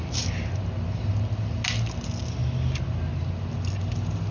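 A single sharp, double click from a Crosman .177 multi-pump air rifle about two seconds in, over a steady low background rumble.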